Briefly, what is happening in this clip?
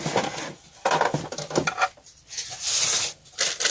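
Hard parts knocking and clattering against a hard plastic hydroponics reservoir box.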